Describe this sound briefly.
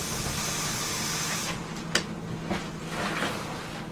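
Inside a city bus on the move: steady engine and road noise with a low hum and scattered small rattles.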